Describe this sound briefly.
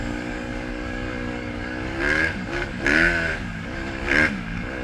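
Honda CRF150R single-cylinder four-stroke dirt bike engine running under way, close to the mic, its pitch climbing and dropping again and again as the throttle opens and shuts through the gears.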